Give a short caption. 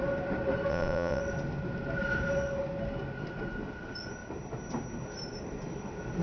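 Matterhorn Gotthard Bahn narrow-gauge train heard from inside a passenger car: a steady rumble of wheels on the rails.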